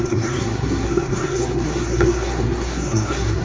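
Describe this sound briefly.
Magnacut knife edge stroked repeatedly across a 2500-grit silicon carbide whetstone under light hand pressure.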